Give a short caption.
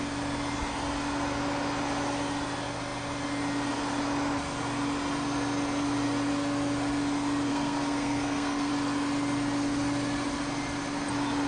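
Vacuum cleaner running steadily: a constant rush of air over a steady motor hum, holding one speed throughout.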